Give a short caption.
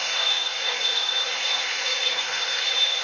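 Revlon One-Step hot-air dryer brush running continuously as it is pulled through hair: a steady rush of blown air with a constant high whine and a lower hum from its motor and fan.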